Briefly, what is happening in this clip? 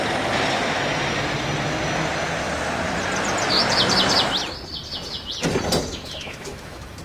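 Steady road-traffic noise from a street.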